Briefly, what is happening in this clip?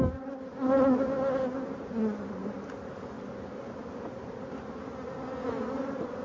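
Honeybees buzzing in a steady, loud hum over an open hive crowded with bees. A few sharp knocks come from the wooden frames being handled.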